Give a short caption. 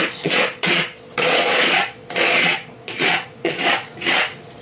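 Quarter-inch notched trowel scraping thinset mortar across a plywood floor, stroke after stroke, combing it into ridges to bed an uncoupling membrane.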